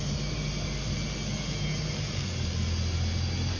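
A vehicle engine running with a steady low hum, its note shifting slightly about two seconds in.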